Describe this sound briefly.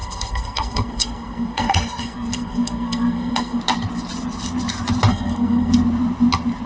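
Scattered light clicks and taps of a small hand screwdriver and screws against a laptop's copper heatsink as its screws are started loosely, not yet tightened.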